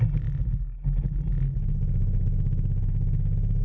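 Jet ski engine running steadily at low throttle, with a brief dip in its sound about a second in.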